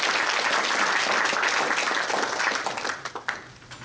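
Audience applauding, the clapping dying away about three seconds in with a few last scattered claps.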